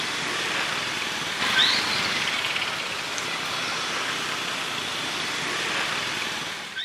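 Busy street traffic, mostly motor scooters: a steady hum of small engines and tyres, with a brief high-pitched sound about one and a half seconds in and again just before it cuts off.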